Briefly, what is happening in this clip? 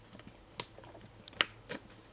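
Camera handling noise: scattered light clicks and rubs as the camera is adjusted.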